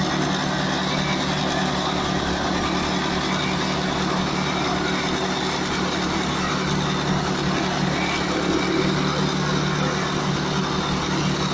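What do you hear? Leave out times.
Jansen HSM-60 flail mower's 8 HP single-cylinder gasoline engine running steadily, driving its flail rotor through tall grass.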